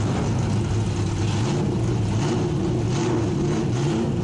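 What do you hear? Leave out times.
Race car engines running loud as stock cars drive slowly past one after another.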